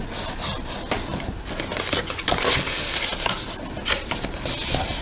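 Black cardstock being folded by hand along its score lines: soft paper rustling with scattered light ticks, a few a little louder about halfway through.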